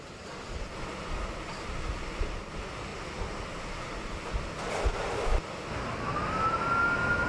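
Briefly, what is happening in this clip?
Typhoon wind and heavy rain make a steady rushing noise.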